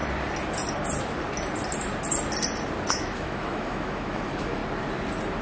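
Steady background noise with a few small, sharp clicks and clinks, the loudest cluster about two to three seconds in.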